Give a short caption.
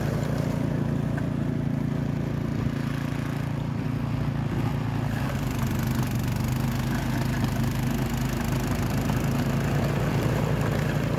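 Craftsman 26-inch two-stage snowblower's 208cc engine running steadily while the auger and chute clear snow.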